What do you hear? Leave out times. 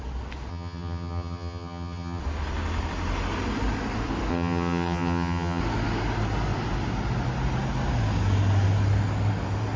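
City street traffic: several vehicles pass one after another, each rising and fading with a low engine rumble.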